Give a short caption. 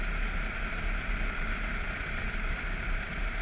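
BMW F650GS motorcycle riding steadily along a gravel road, its engine running under a constant rush of wind on the microphone.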